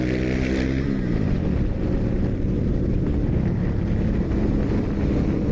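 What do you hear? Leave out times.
Sport motorcycle engines at speed in a group ride.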